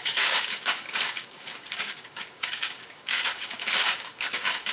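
Small hard craft pieces clicking and clattering as someone rummages through supplies in search of an embellishment jewel: irregular clicks, thickest in a cluster a little past the middle.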